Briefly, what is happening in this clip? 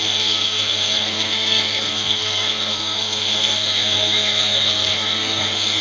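Metal lathe running with a belt-driven tool-post grinder: a small electric motor spins an abrasive cut-off disc that grinds into the spinning bolt blank, making a steady whine over a grinding hiss.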